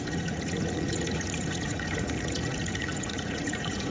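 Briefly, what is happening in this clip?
Aquarium water bubbling and trickling steadily, with a fine crackle of bursting bubbles from the air stream rising in the tank.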